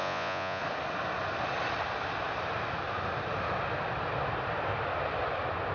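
Rolls-Royce Trent 700 turbofans of an Airbus A330-243 running at takeoff thrust during the takeoff roll: a loud, steady jet noise heard from behind as the airliner accelerates away, its highest hiss slowly dulling.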